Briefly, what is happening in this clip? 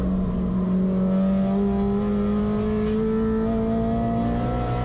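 Honda Civic EG's B18C 1.8-litre four-cylinder VTEC engine heard from inside the cabin under hard track driving. The engine note climbs and drops again and again with throttle and gear changes.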